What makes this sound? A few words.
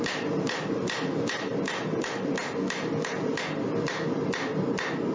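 hammer on anvil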